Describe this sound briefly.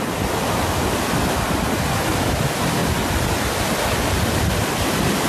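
Sea surf breaking and washing up over a sandy beach, a steady rushing noise.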